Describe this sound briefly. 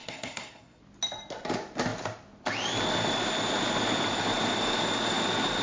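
Plastic clicks and knocks as the food processor's lid and feed-tube pusher are fitted.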